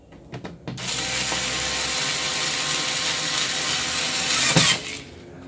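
Cordless electric screwdriver motor running steadily for about four seconds, driving a screw into the TV's replacement power supply board. It starts about half a second in after a couple of light clicks and stops with a click near the end.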